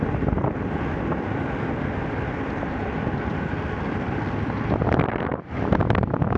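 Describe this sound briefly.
Wind buffeting the microphone of a camera riding on a moving velomobile.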